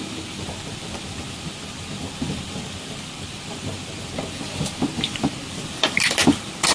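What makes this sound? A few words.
makeup handling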